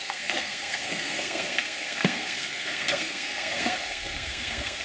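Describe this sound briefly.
African bush elephants drinking at a waterhole: quiet splashing and trickling as their trunks stir and draw up water, over a steady hiss, with a few louder splashes.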